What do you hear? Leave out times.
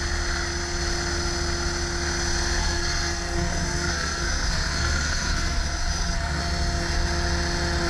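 Electric Align T-Rex 500 RC helicopter spooling up.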